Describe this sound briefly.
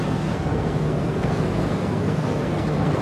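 Triple Mercury 350 outboards on a Nor-Tech 390 Sport center console running at low speed, a steady low hum over the wash of water, with wind on the microphone.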